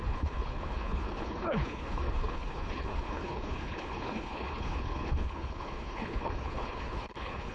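Rushing canyon river water with wind buffeting the microphone, a steady loud rumble. About two seconds in, a short cry glides steeply down in pitch.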